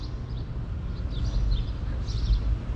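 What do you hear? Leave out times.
Small birds chirping: short, high chirps repeated in quick clusters throughout, over a steady low rumble.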